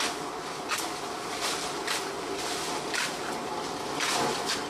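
Blades slashing through weeds and dry brush by hand: irregular sharp cuts about a second apart, with the rustle of stalks falling.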